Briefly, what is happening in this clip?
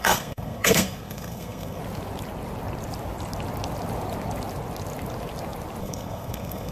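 Homemade wooden crossbow shot.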